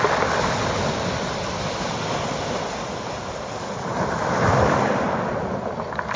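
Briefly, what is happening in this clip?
Small sea waves breaking and washing up a pebble beach.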